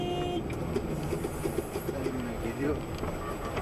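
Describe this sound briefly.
Steady engine and road noise from a vehicle moving in traffic.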